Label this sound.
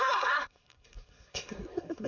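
human voice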